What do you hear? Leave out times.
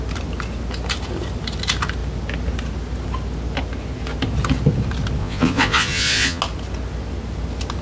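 Sheets of Thickers letter stickers and paper handled on a tabletop.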